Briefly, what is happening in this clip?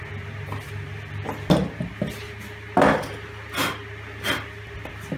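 Sharp knocks of a wooden podium top being handled and set back onto its legs.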